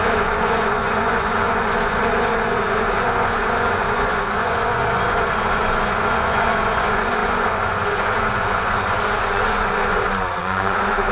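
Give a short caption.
Quadcopter drone's electric motors and propellers whirring steadily, heard up close from the camera on the drone itself.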